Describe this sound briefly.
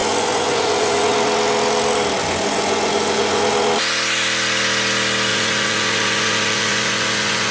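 Truck engines at high revs during tyre-smoking burnouts. First a Ford F-250 Super Duty's Triton V10 is held high.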